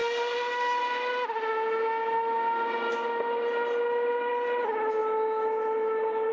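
Formula One car's 2.4-litre V8 engine at high revs, accelerating away down the straight. Its high, steady wail climbs slowly in pitch and drops sharply twice, about one and a half seconds in and about five seconds in, as the car changes up a gear.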